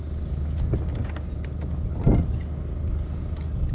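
Steady low wind rumble on the microphone on open water, with a few light knocks and one louder thump a little after two seconds in.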